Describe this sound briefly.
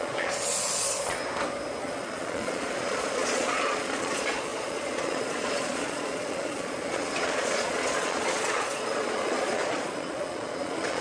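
Dyson DC14 upright vacuum running over a hard concrete floor, its motor whining steadily while the spinning brushroll crunches and clicks on small debris as it picks it up.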